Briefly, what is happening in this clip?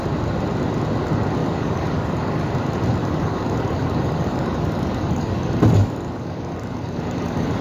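Steady road and engine noise of a car driving along a highway, heard from inside the cabin.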